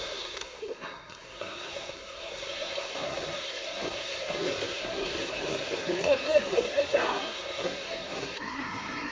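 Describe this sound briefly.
Handheld electric mixer running steadily in a bowl of batter, with a few brief breaks.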